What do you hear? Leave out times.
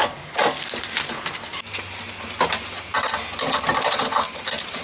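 Irregular clicks, scrapes and light metallic clatter of pliers and sheet-metal parts as a microwave oven's high-voltage wiring is worked loose.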